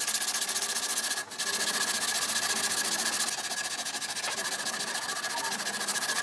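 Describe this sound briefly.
Hand-sanding a steel karambit blade clamped in a vise, with abrasive paper wrapped around a stick, in rapid back-and-forth scraping strokes.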